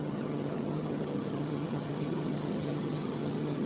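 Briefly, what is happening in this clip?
Gas forge burner running with a steady roar, with a few light metallic clicks.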